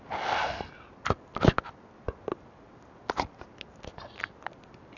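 A short breathy hiss, then a run of irregular sharp clicks and crunching cracks, unevenly spaced, the loudest a little under two seconds in.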